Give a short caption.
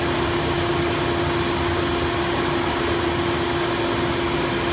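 BF-100V drum fan running steadily with its misting nozzle ring spraying, an even rush of air and spray over a steady motor hum.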